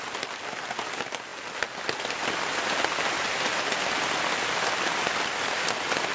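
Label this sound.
rain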